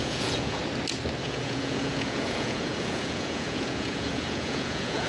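Steady outdoor background hiss, broken by one sharp click about half a second in.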